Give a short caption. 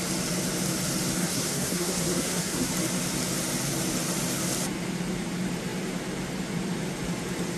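Steady motor hum with a few light clicks.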